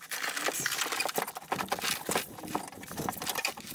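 Irregular knocks, clicks and rattles of work under a truck: a mechanic's creeper being shifted on its casters over rough ground while parts are handled, with short scraping hiss among the knocks.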